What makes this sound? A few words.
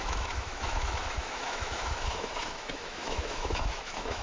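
sled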